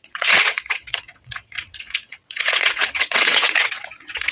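The soft plastic wrapper of a baby wet-wipes pack crinkling and crackling as it is handled and opened at its flip-top lid, in two spells: a short one near the start and a longer one in the second half.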